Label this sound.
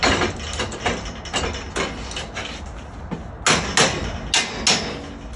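scaffold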